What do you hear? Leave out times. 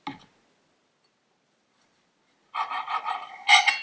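A kitchen knife sawing through the crusts of soft white sandwich bread in three bursts of quick rasping strokes. After the first two bursts the blade knocks on the marble cutting board.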